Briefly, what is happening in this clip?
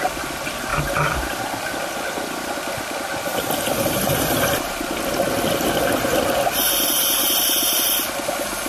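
Scuba regulator breathing underwater: hissing inhalations and bubbling exhalations, a few slow breaths.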